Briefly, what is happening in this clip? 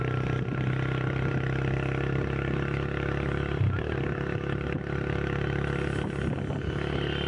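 A motor vehicle's engine running steadily at cruising pace.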